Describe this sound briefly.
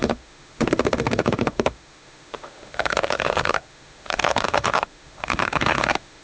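Typing on a Womier K87 mechanical keyboard with Gateron Yellow linear switches.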